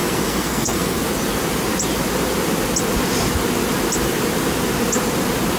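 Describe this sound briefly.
Honeybees buzzing steadily around an open hive.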